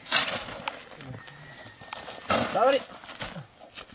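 A shovel scrapes into a pile of sand and cement about a third of a second in, followed by softer scrapes. About two and a half seconds in, a horse whinnies once, briefly.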